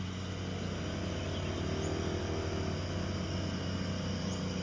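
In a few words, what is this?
truck engine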